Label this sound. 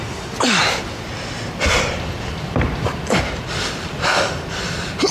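breathing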